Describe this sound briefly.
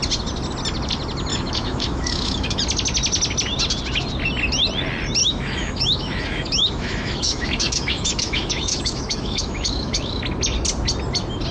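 Many small birds chirping and tweeting in quick, dense runs of short calls, busiest in a few bursts.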